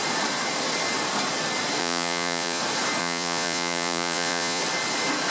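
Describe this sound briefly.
Horizontal flow-wrapping machine on a packaging line running: a loud, steady mechanical noise with a couple of faint steady high whines above it.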